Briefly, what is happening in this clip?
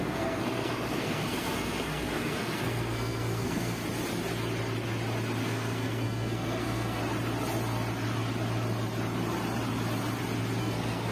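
A fishing boat's inboard engine running steadily under way, with water rushing along the hull.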